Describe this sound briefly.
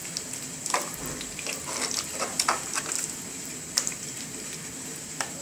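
Hands rubbing mayonnaise into raw chicken breast fillets on a plastic cutting board.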